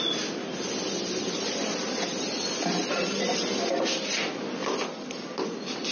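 A steady hiss for about two seconds, followed by several sharp knocks and clicks as spice jars and steel bowls are handled on a table.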